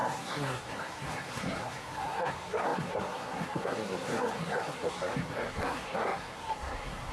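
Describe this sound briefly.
German Shepherd whining and yipping repeatedly while heeling: short pitched calls that slide up and down, coming in quick runs throughout.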